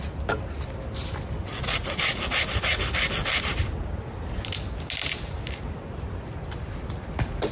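A long dead branch rubbing and scraping against wood as it is worked into a lean-to shelter frame, with a quick run of scraping strokes in the middle and a few sharp wooden knocks, the loudest just past halfway.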